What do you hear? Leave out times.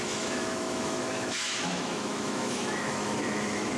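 Press brake running: a steady machine hum with hiss as the ram and top tool close on the die and open again.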